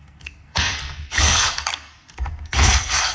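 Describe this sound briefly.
A cordless power driver backing screws out of a hoverboard's aluminium frame in several short runs, its motor whining up and down in pitch with each run.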